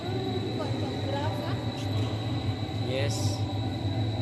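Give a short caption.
A drum coffee roaster running with a steady mechanical rumble and hum and a thin, constant high whine.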